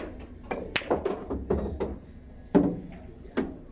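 Sharp clicks of pool cue and balls: a crisp cue-ball strike about a second in, then louder clacks of balls striking near three seconds and again shortly after, over faint background chatter.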